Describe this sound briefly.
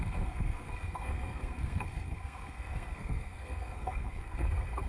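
Wind buffeting the microphone over the steady rush and splash of water along the hull of a Melges 24 sailing boat driving upwind.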